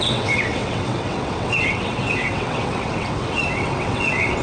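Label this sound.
songbird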